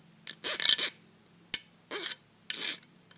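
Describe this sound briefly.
Metal hand file scraping across the cut edges of an aluminum arrow shaft in short, uneven strokes with pauses between them, smoothing off the sharp burrs left by the hacksaw.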